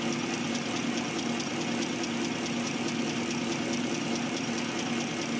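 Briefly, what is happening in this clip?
XY-OQ-7000K double-deck automatic serviette folding machine running steadily in production, a continuous mechanical clatter with a fast, even rhythm from its folding and cutting mechanism.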